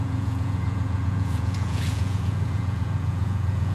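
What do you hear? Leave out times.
Train of bilevel gallery cars rolling slowly past behind Amtrak's B32-8WH diesel locomotive, a steady low rumble.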